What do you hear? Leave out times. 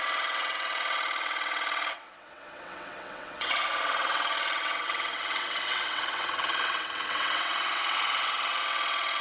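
Spindle gouge cutting decorative beads into the side grain of a wooden bowl spinning on a wood lathe.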